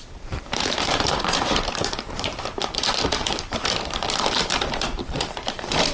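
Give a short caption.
Clear plastic parts bag crinkling and rustling as it is handled and opened. After a few faint clicks.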